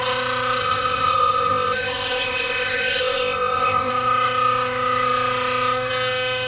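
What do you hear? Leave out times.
Philips Sonicare DiamondClean sonic toothbrush running on its whitening setting with the head in the mouth against the teeth: a steady electric buzz.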